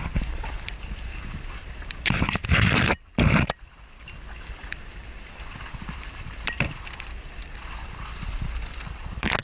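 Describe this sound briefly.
Volkswagen Amarok pickup crawling over a rough forest dirt trail: a steady rumble of engine and tyres with crackling from the track surface.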